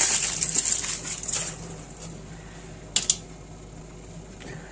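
Plastic cling film crinkling as it is wrapped around a hollowed, stuffed potato. It fades out after about a second and a half, followed by two quick light knocks about three seconds in.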